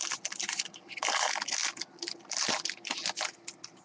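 A foil trading-card pack being torn open and its cards handled: a run of light clicks with two longer crinkling rustles, one about a second in and a shorter one near the three-quarter mark.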